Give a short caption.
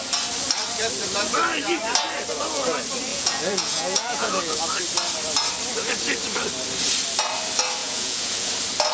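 Liver frying in a large wide metal pan over a flame, with steady sizzling. A metal ladle scrapes and clanks against the pan again and again as the meat is stirred.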